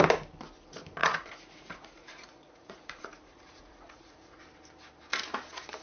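Handling noise from unpacking: the Mac mini's white power cord and its plastic plug clicking and knocking as they are set down on the table, then the cardboard documentation packet being handled and its flap opened, with scraping and a sharp tap near the end.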